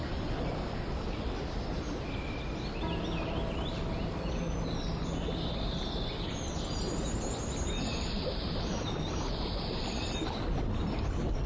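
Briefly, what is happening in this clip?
Outdoor garden ambience: small birds chirping, with a few quick trills, over a steady background hiss.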